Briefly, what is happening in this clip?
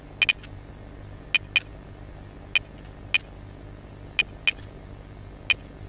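Computer keyboard keys being typed slowly one at a time: about twenty short, sharp clicks at uneven spacing, many in close pairs, as a registration number is entered digit by digit. A steady low hum runs underneath.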